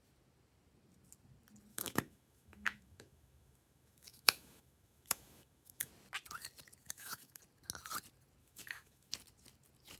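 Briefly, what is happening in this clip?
Glossy slime poured from a cup and handled: scattered wet pops, clicks and squelches.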